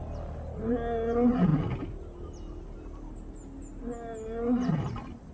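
Lion roaring: two long, deep calls about three seconds apart, each sliding down in pitch at its end.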